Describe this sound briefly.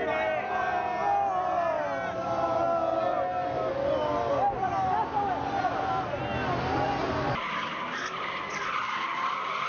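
Tyres squealing as a car spins donuts, the engine revving up and down in sweeps.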